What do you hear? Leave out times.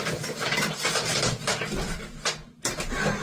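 Shower curtain rustling and crinkling as its top edge is handled, with short clicks of the curtain rings being hooked through the holes onto the rod. The rustling comes and goes.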